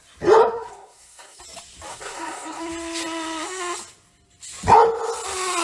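Dogs barking: one loud bark about half a second in and two more near the end. Between them runs a long, steady squealing tone.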